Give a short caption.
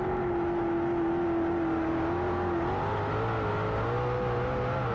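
A 410 sprint car's V8 at racing speed, heard onboard.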